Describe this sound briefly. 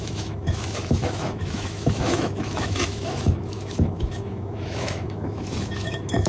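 Hands kneading sticky yeast dough in a glass bowl: irregular squelches and knocks of the dough and hands against the glass.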